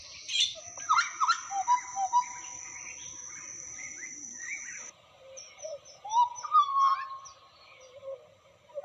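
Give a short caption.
Hooded butcherbird singing: short, low, fluted whistles that glide up and down, repeated over and over against a steady high drone of insects.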